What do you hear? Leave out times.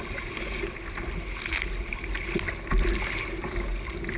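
Double-bladed paddle strokes of a sit-on-top fishing kayak, the blades splashing through choppy water with wind rumbling on the microphone.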